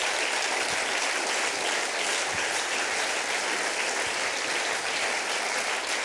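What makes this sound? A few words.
applause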